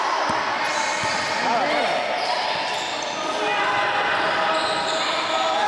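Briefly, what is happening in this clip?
Basketball game play in an echoing sports hall: sneakers squeaking on the court floor, the ball bouncing, and players' voices calling out.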